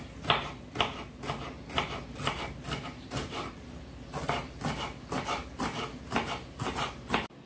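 Kitchen knife slicing a green hot chili pepper into rings on a wooden cutting board: a steady series of short knocks of the blade on the board, about two a second, coming a little faster in the second half and stopping abruptly near the end.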